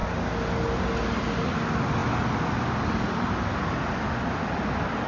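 Steady street traffic noise of cars passing on a nearby road, with a brief faint tone lasting about a second near the start.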